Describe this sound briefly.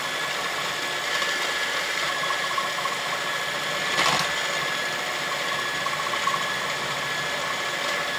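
KitchenAid electric hand mixer running steadily, its wire beaters whirring through a liquid egg-yolk, sugar and cornstarch base for pastry cream.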